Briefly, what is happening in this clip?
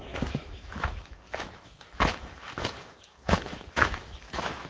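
Footsteps on a rocky trail.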